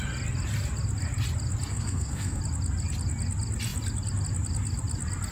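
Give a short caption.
Night insects, crickets among them, calling.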